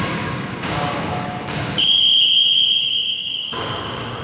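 Volleyball referee's whistle blown once, a long steady blast starting about halfway through, over the hall noise of players and ball thumps.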